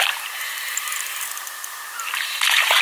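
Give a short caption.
A hooked walleye splashing and thrashing at the water's surface as it is reeled in close. It comes in two bursts.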